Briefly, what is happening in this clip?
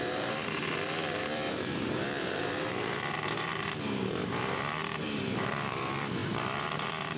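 Dirt bike engines revving hard and unevenly, their pitch swinging up and down over and over as the bikes struggle, stuck in deep mud.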